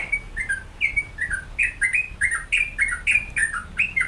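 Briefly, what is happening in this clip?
Small birds chirping faintly in a quick, continuous run of short, falling chirps.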